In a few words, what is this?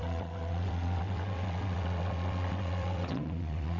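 skid steer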